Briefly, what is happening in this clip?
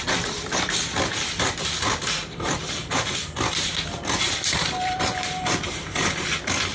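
Paper scissors cutting through pattern paper in irregular snips, with the large sheet rustling and crinkling as it is moved and smoothed.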